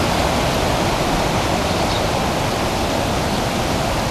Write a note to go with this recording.
a warm and windy day at the poplars. this recording can only give a glimpse on how the trees sounded. hitting the limits of the internal mics of the recorder. (Sony PCM D50)